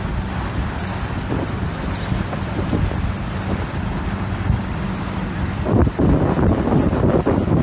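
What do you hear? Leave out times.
Wind buffeting a phone's microphone over waves breaking and washing against jetty rocks.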